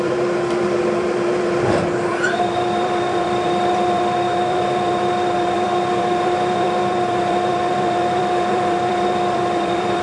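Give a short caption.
Shop dust collector and Mikron curved radius moulding machine running together: a loud, steady hum and whine.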